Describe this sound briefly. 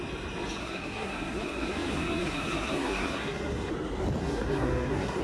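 New York City subway train pulling into an underground station.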